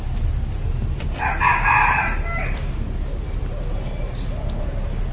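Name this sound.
rooster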